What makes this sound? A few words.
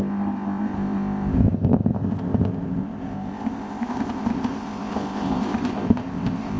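passenger train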